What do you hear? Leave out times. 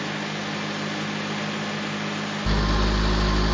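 Wood-Mizer portable sawmill running with a steady mechanical hum.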